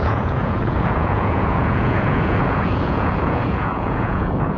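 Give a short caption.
Sea-Doo RXP-X 300's supercharged Rotax three-cylinder engine running hard with rushing water spray and wind.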